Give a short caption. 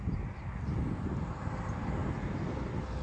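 Wind buffeting the microphone and road noise from a moving bicycle.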